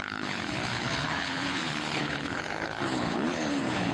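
Motocross bike engines racing, their pitch rising and falling as the riders work the throttle, with a sharp rise in pitch a little after three seconds in.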